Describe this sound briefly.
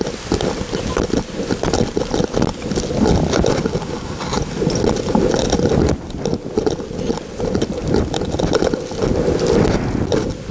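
A climber's boots and crampons crunching step by step up firm snow, a quick, irregular run of crunches and scuffs.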